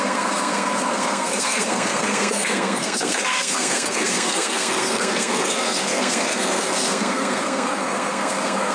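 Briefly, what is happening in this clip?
Paper cement-bag making machine (CBM 900 filling-bag machine) running.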